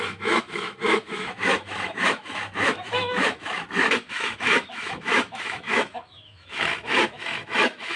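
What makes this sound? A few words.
hand tool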